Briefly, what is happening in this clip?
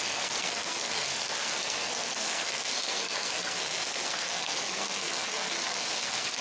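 Steady, gentle rain falling: an even hiss dotted with the fine ticks of many small drops, with no thunder.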